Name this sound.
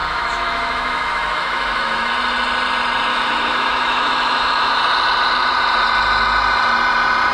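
model train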